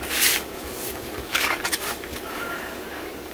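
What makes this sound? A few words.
paper handling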